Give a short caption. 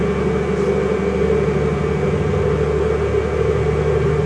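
Steady drone inside the passenger saloon of a Pesa ATR220 diesel multiple unit.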